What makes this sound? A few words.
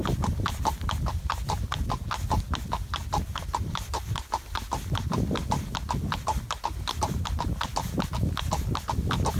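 horse hooves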